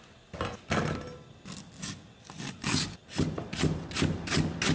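A Chinese cleaver chopping scallion and then ginger on a thick round wooden chopping block: a series of sharp knocks of the blade on the wood, about two or three a second.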